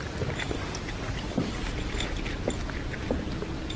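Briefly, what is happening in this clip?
Cat eating dry kibble from a small dish: scattered soft clicks and ticks of kibble and chewing.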